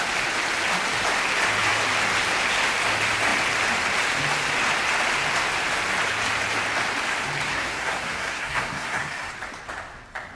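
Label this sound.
audience applause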